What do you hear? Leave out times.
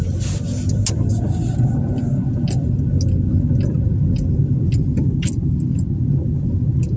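Car driving at low speed.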